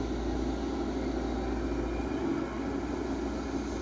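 Diesel engines of heavy construction machinery running steadily, a low even hum with no distinct strokes or revs.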